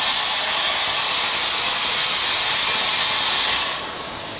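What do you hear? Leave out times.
Razorweld 45 plasma cutter's machine torch cutting steel on a CNC table, a loud, steady hiss.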